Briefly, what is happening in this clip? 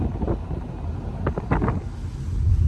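Wind buffeting the microphone in uneven gusts.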